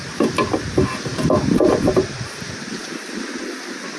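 Wooden plank knocking and clattering against other wooden boards as it is set into place: a quick run of hollow knocks over about two seconds, loudest in the middle.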